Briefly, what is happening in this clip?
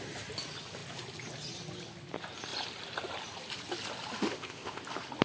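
Open-air ambience at a fishing pond.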